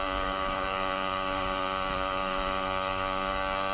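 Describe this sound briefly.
A YD100 motorized-bicycle engine running under way at a steady cruise, a constant, evenly pitched drone.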